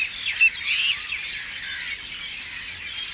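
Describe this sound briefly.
A dense chorus of many small birds chirping and calling together.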